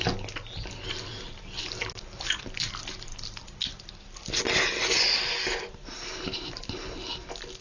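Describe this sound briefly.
Close-miked chewing of a mouthful of rice and chicken curry, with many short wet clicks, and the squishing of fingers mixing rice into gravy on the plate.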